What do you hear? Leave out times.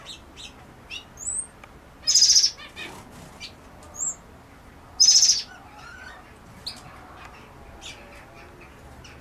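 Small aviary birds calling.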